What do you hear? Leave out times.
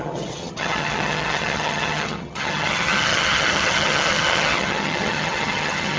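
Electric hand mixer motor whirring, switched on and off over and over in short and long runs and stepped between its four speeds, so its whine jumps up and down in pitch. It is being played as a rhythm.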